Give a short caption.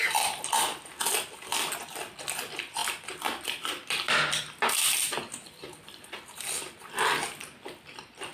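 Close-up eating sounds: crisp kerupuk crackers bitten and crunched, with chewing of gado-gado in between.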